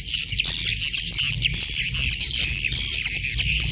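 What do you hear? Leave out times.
Swiftlet calls: a dense, continuous high twittering made of rapid clicking chirps, many birds at once, the kind of call played from tweeters to lure swiftlets to a nesting house.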